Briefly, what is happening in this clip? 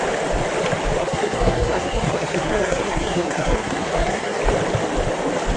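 River current flowing, a steady rush of moving water close by, with small low bumps mixed in.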